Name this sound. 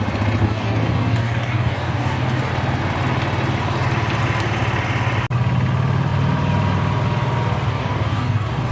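engine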